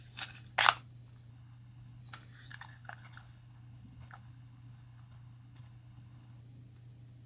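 Happy Meal toy packaging being torn open and handled: one sharp tear about a second in, then faint scattered rustles and taps, over a steady low hum.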